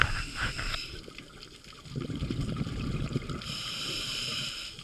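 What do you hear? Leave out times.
A scuba diver breathing through a regulator, heard underwater.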